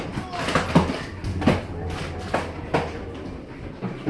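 Irregular knocks and clicks, about two a second, from a manual wheelchair being handled and rolled across a laminate floor, over a low steady hum.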